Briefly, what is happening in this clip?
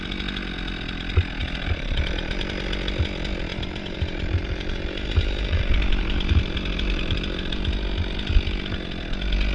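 Small chainsaw cutting into a silver birch trunk in two long full-throttle cuts, the engine note dipping and recovering as the chain bites into the wood. Between and after the cuts it is much quieter.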